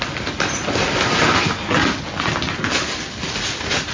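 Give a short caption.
Packaging crinkling and rustling in handling as gift items are unwrapped and taken out, with irregular crackles and small knocks.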